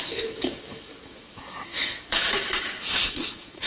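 Three quick, sharp taps about two and a half seconds in, from eggs and other ingredients being handled at a metal mixing bowl, with soft breaths around them.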